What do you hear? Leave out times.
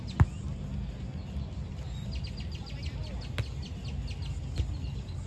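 A volleyball being hit a few times during a beach volleyball rally.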